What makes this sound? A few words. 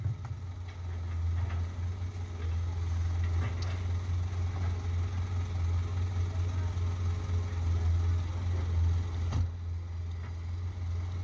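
truck engine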